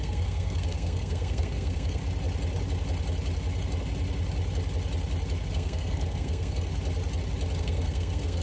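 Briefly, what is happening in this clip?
1940 Harley-Davidson UL's flathead V-twin engine idling steadily, a loud, low, even engine sound with no change in speed.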